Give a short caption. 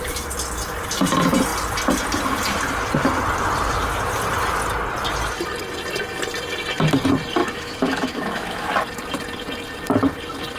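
Pressed rose-hip wine mash juice pouring: a thin stream splashing into a partly filled glass demijohn.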